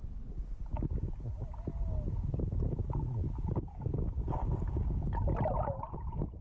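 Muffled low rumble of moving water heard through a submerged camera, with scattered small clicks and brief wavering gurgles about one and a half and five and a half seconds in.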